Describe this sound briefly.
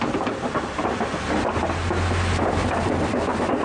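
Open-sided safari truck driving along, its engine running low and steady under a constant clatter of rattles and knocks from the moving vehicle.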